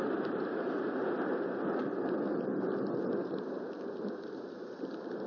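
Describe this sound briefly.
Thunderstorm: continuous rumbling thunder.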